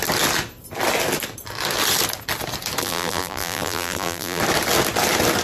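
Plastic popcorn bags crinkling in irregular bursts as they are handled and pushed down into a woven wicker basket.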